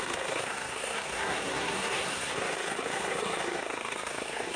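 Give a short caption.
Eurocopter EC135 twin-turbine helicopter lifting off and climbing away overhead: continuous rotor and engine noise with a steady high whine.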